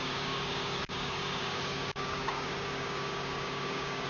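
Steady low hum of an idling vehicle engine. About halfway through, a faint thin electric-motor whine joins it, most likely the Hummer H2's power folding side mirror moving.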